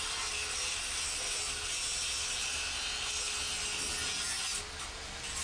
Rue LIB, Dakar, Senegal - metal workshop
Sénégal, 24 February 2020